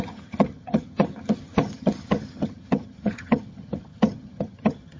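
Windscreen of a Voltz EV1 electric motorcycle being rocked by hand, knocking in a steady run of about three sharp clacks a second. The owner takes the rattle for a loose windscreen support inside the dash panel.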